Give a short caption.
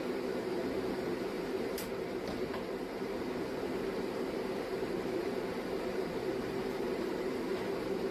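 Steady mechanical hum under about half a dozen sharp clicks and snips of hand wire cutters working on thin wires.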